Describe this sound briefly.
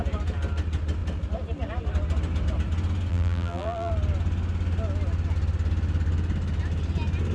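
A wooden river boat's engine running steadily under way, a low, even drone throughout.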